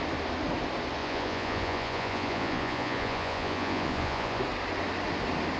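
Waterfall rushing steadily into its pool: a continuous, even roar of falling water.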